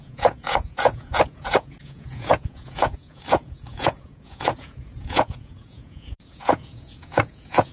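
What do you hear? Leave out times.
Cleaver chopping garlic and red onion on an end-grain wooden cutting board, knocking on the board.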